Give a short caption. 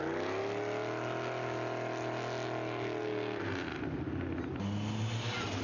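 Car engines at a meet's departure.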